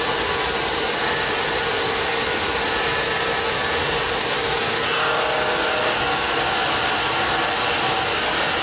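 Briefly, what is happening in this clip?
Bridgeport milling machine running on a variable frequency drive.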